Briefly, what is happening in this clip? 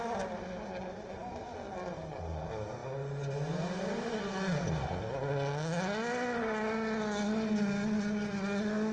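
Hyundai i20 WRC rally car's 1.6-litre turbocharged four-cylinder engine driven hard, its note climbing through the revs and dropping again and again as it changes gear and lifts for corners.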